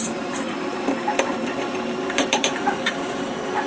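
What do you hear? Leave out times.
Irregular small clicks and ticks of a Phillips screwdriver turning screws that fasten a hard drive into a NAS drive tray.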